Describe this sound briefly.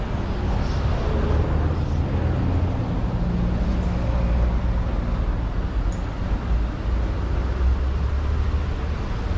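Car driving through city traffic: steady engine and road noise, with the engine pitch shifting as the car speeds up and slows.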